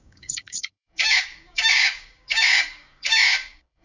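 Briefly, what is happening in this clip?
Dogs barking in sharp loud barks.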